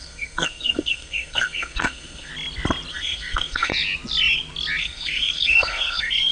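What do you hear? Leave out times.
Small birds chirping in short, quick calls, with a few sharp clicks or knocks and a faint steady hum underneath.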